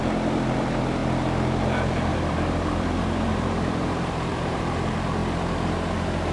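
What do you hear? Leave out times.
Steady low mechanical drone with several held low tones over an even hiss.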